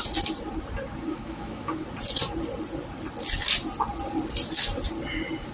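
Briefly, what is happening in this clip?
Kitchen knife slicing a fresh celery stalk into pieces on a plate.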